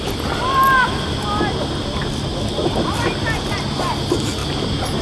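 Steady outdoor background with a few short chirps about half a second in. Faint small clicks of steel steering cable as it is threaded by hand through a turnbuckle and locking clamp.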